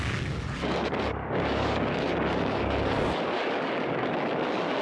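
F-15 fighter jet taking off on afterburner: a steady rushing jet noise with a deep rumble underneath that falls away about three seconds in as the jet climbs off.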